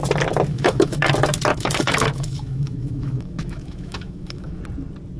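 Clicker on an old fishing reel, which cannot be switched off, ticking rapidly as the spool turns while a fish is reeled in; it stops about two seconds in, followed by a few scattered light clicks.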